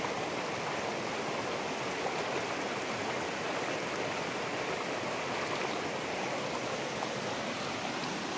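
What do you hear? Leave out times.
A shallow mountain stream rushing over smooth bedrock in a small cascade, a steady even rush of water.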